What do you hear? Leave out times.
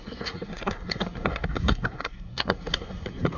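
Irregular knocks, clicks and rustles of a person moving about on a weedy, muddy shore in sandals, with clothing brushing against the camera, over a steady low rumble.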